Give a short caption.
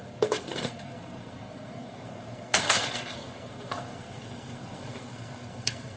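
Pan-cooking sounds over a steady low hum: fish being turned with a wooden spatula in a frying pan.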